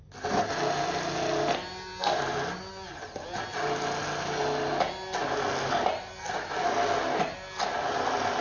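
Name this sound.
immersion blender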